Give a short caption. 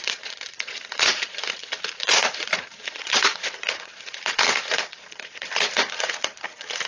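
Plastic postal satchel crinkling and crackling as it is handled and folded open.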